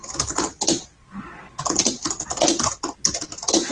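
Typing on a computer keyboard: quick runs of key clicks in two bursts, the second and longer one starting nearly a second after the first ends.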